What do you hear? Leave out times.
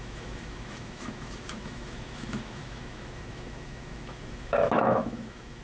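A screwdriver works the plastic brush caps on a small electric motor, making scattered light clicks.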